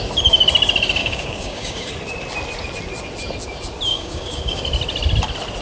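A bird calls twice, about four seconds apart. Each call is a short rising note followed by a quick run of notes. Underneath is a steady low rumble, with a brief low thump a little over five seconds in.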